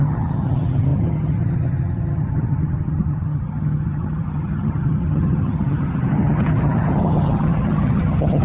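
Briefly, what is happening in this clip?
Road traffic: cars passing, their engine and tyre noise swelling and fading several times.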